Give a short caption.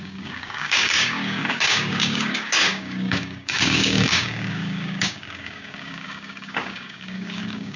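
Metal Beyblade spinning tops launched onto a plastic tray.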